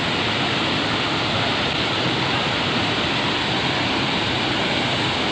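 Small waterfall pouring into a rock pool: a steady, even rush of water.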